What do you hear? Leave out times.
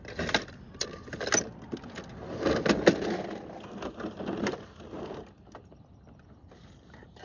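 Plastic clicks and clacks from a toy side-loading garbage truck's red loader arm being worked by hand, along with small plastic wheelie bins being handled.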